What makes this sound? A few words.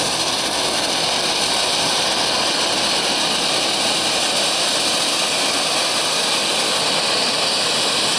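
firework fountain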